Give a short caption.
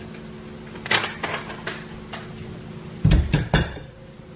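Kitchen knife chopping garlic cloves on a wooden cutting board: a few light taps.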